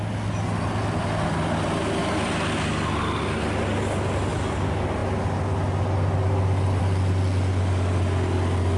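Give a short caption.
Tour coach diesel engines running through a bend, a steady drone.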